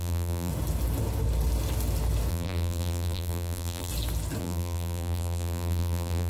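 Hot oil sizzling in a pan with whole dried red chillies and garlic cloves frying for a tadka, a steady hiss with a few sharper crackles about two and a half and three and a half seconds in. A low steady hum runs underneath.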